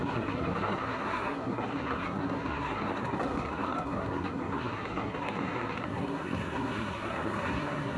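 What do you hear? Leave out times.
Mountain bike rolling fast down a dirt and gravel trail.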